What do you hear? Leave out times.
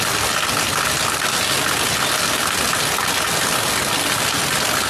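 Heavy rain falling steadily on leaves and ground: an even hiss of dense, fine pattering drops, with no thunder.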